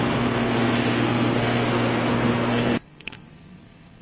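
Steady machinery and ventilation hum of a gear plant floor, with a low, even drone. It cuts off abruptly about three seconds in, leaving quiet room tone.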